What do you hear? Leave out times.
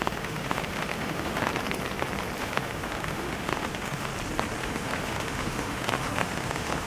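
Steady rain falling, a dense patter of drops.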